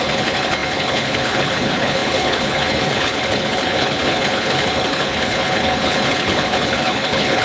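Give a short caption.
Produce conveyor line running: a loud, steady mechanical whir with a constant motor whine.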